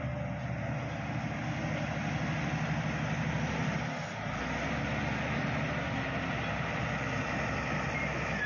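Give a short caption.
Shantui SD16 crawler bulldozer at work, its diesel engine running steadily under load as it pushes earth.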